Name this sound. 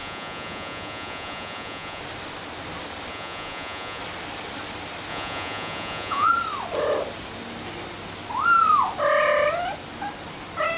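kitten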